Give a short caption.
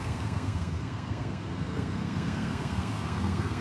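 Steady low rumble of background noise, like traffic or a busy space, with no distinct events.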